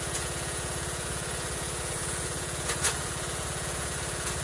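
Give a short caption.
Riding lawn tractor engine (a Troy-Bilt) running steadily.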